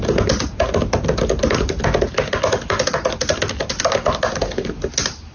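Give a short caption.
Typing on the Magic Keyboard for the M4 iPad Pro.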